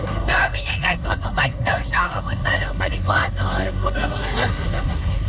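Passengers laughing and talking excitedly over the steady low drone of a jeepney's engine and road noise in motion.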